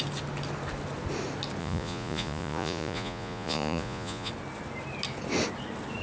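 A Tenterfield terrier playing with a plastic broom on grass: scattered small clicks and scuffs of the broom head and the dog's mouth on it, with two louder short sounds about three and a half and five and a half seconds in.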